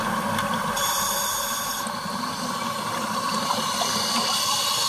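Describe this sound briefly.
Scuba diver breathing through a regulator underwater.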